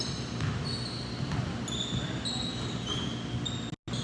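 Basketball being dribbled on a gym floor, with repeated short, high-pitched sneaker squeaks as players cut and stop. The sound drops out for an instant about four seconds in.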